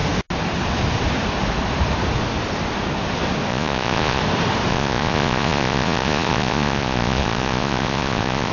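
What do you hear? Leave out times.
Steady wash of ocean surf breaking, with wind rumbling on the microphone.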